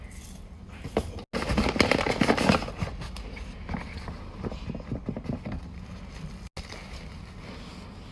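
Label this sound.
paper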